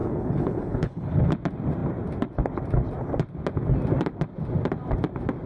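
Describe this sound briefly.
Fireworks display.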